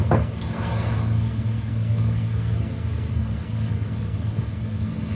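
Kitchen extractor fan humming steadily at a low pitch, with two quick knocks just after the start and a faint click near the end.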